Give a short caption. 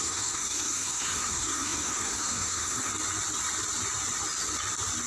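Chow chow (chayote) pakodas deep-frying in hot oil in a kadai: a steady sizzling and bubbling, with a few light clicks.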